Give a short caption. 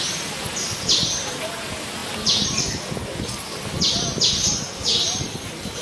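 Small birds chirping over steady outdoor background noise.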